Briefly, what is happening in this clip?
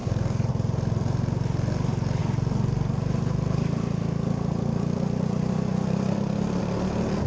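Three-wheeler engine running while riding, heard close to a rolling tire, its pitch shifting now and then with the throttle. Tire noise over wet pavement, gravel and grass runs under it.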